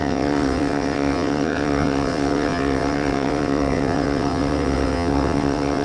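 Steady electrical mains hum with two constant tones, one low and one mid-pitched, over a faint rumbling room tone.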